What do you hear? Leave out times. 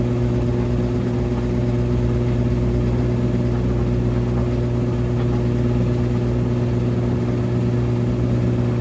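Brastemp BWK14 14 kg top-load washing machine spinning a load of towels at full spin speed: a steady motor and drum hum with no knocking, a smooth spin.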